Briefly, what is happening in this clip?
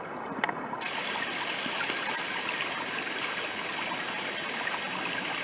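Shallow woodland brook trickling over mossy stones: a steady, faint rush of running water, with a few small ticks.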